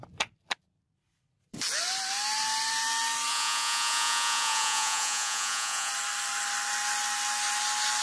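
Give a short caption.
Handheld angle grinder fitted with a 1500-grit sanding disc sanding a steel hatchet head. After a few soft handling clicks.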